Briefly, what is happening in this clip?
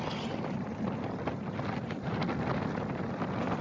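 Wind rushing over the microphone, mixed with the steady rumble of a steel roller coaster train running along its track.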